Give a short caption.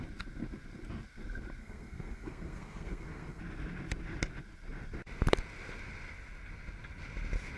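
Sailboat under way in a choppy sea: wind buffeting the microphone over the rush of the water. Several sharp knocks stand out.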